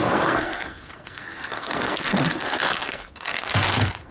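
Plastic packaging crinkling and rustling as a plastic-wrapped rolled diamond-painting canvas and kit contents are handled and pulled from a cardboard box, with a louder burst of rustling near the end.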